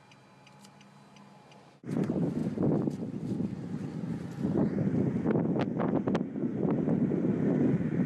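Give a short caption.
Strong, gusting storm wind buffeting the camera microphone, surging and easing in waves with a few sharp knocks.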